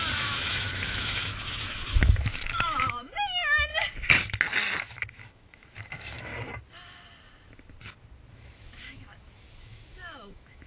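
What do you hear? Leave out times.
Wind rushing over a helmet camera's microphone as a skydiver swoops his parachute canopy low over a flooded landing field.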